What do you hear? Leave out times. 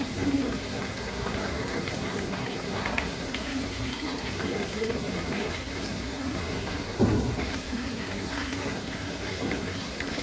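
Marinated fish pieces deep-frying in hot oil in a karahi.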